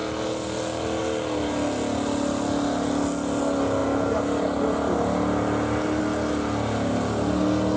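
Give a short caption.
Mud truck's engine running hard as the big-tired pickup churns through a deep mud pit.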